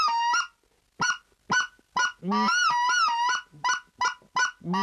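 Short-reed goose call blown in a white-fronted goose sequence that combines the ordinary yodel with clucks. Drawn-out honks break from a low note up to a high one, and quick short clucks fall between them: two spaced clucks after the first honk, then a run of three after the second.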